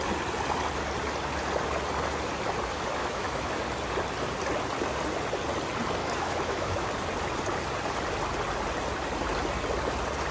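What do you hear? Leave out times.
Shallow stream running over rocks, a steady rush of water, with a few faint clicks here and there.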